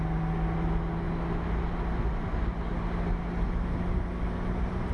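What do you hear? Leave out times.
Cabin sound of a Porsche 987 Boxster S on the move: steady road and wind noise with the mid-mounted flat-six engine humming underneath.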